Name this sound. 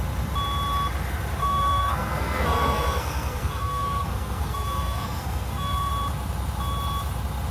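reversing alarm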